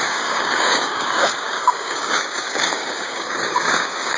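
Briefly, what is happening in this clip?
Rustling and crunching of footsteps through dry leaf litter and brush while climbing a steep slope.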